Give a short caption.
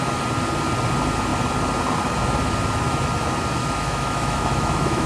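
Navy Seahawk helicopter's turbines and rotor running steadily as it hovers low and sets down on a carrier flight deck, with a constant high whine over the noise.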